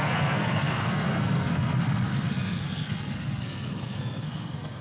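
A steady, noisy low rumble with a faint high whine, slowly fading away.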